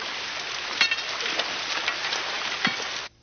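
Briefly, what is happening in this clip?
Shallow creek water running over rocks, a steady hiss.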